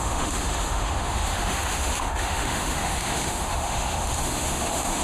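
Water splashing and sloshing in a black plastic tub, a steady churning without pauses.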